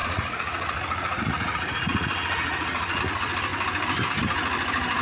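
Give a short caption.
Swaraj 735 tractor's three-cylinder diesel engine running at low speed as it hauls a loaded trailer along a rough dirt track, with a few dull thumps.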